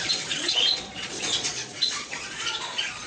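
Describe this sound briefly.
Small cage birds of a mixed home aviary (budgerigars, cockatiels, Java sparrows) chirping: short high calls scattered throughout, with a louder one late on.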